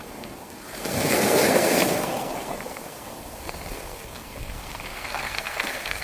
Cayeux-sur-Mer, France - The sea in Cayeux beach
Sound of the sea, with waves lapping on the gravels, in Cayeux. It's a shingle beach. This is the end of the high tide with small waves.
This sound is an anniversary. It's exactly now the 100 days of radio Aporee.
♪ღ♪*•.¸¸¸.•*¨¨*•.¸¸¸.•*•♪ღ♪¸.•*¨¨*•.¸¸¸.•*•♪ღ♪•*•.¸¸¸.•*•♪ღ♪
♪ღ♪░H░A░P░P░Y░ B░I░R░T░H░D░A░Y░░♪ღ♪
*•♪ღ♪*•.¸¸¸.•*¨¨*•.¸¸¸.•*•♪¸.•*¨¨*•.¸¸¸.•*•♪ღ♪••.¸¸¸.•*•♪ღ♪¸.
______(¯`v´¯)_______(¯`v´¯) Thank you udo
____ (¯`(✦)´¯) _____(¯`(✦)´¯)Thank you udo
___¶¶ (_.^._)¶¶___¶¶¶(_.^._)¶¶ Thank you udo
_¶¶¶¶¶¶¶¶¶¶¶¶¶_¶¶¶¶¶¶(¯`v´¯)¶¶Thank you udo
¶¶¶¶¶¶¶¶¶¶¶¶¶¶¶¶¶¶¶¶(¯`(✦)´¯)¶ Thank you udo
¶¶¶¶¶¶¶¶¶¶¶¶¶¶¶¶¶¶¶¶¶(_.^._)¶¶¶Thank you udo
¶¶¶¶¶¶¶¶¶¶¶¶¶¶¶¶¶(¯`v´¯)¶¶¶¶¶¶ Thank you udo
_¶¶¶¶¶¶¶¶¶¶¶¶¶¶¶(¯`(✦)´¯)¶¶¶¶Thank you udo
___¶¶¶¶¶¶¶¶¶¶¶¶¶¶(_.^._)¶¶¶¶Thank you udo
_____¶¶¶¶¶¶¶(¯`v´¯)¶¶¶¶¶¶¶Thank you udo
_______¶¶¶¶(¯`(✦)´¯)¶¶¶¶Thank you udo
_________¶¶¶(_.^._)¶¶¶Thank you udo
___________¶¶¶¶¶¶¶¶Thank you udo
______________¶¶¶Thank you udo